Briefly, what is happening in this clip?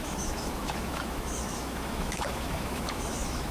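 Birds calling over a calm lake.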